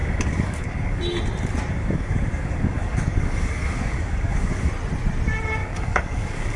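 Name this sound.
traffic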